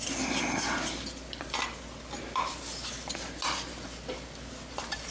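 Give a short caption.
Small metal clicks, clinks and scrapes as a T-handle hex wrench turns the screws holding the screen on a Stihl MS 660 chainsaw muffler.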